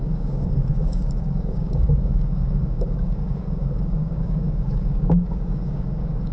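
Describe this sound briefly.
Steady motor drone of an electrofishing boat, with a faint constant high whine above it. A few sharp knocks cut through.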